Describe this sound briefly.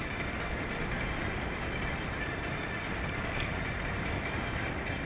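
Steady wind rush and rolling road rumble on a bicycle-mounted action camera's microphone while riding along a paved path, heaviest in the deep low end.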